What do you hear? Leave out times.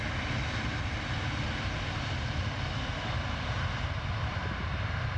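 Airbus A330-900neo's Rolls-Royce Trent 7000 turbofans at takeoff thrust as the jet starts its takeoff roll, with a whine rising in pitch and the engine noise growing louder as it comes past.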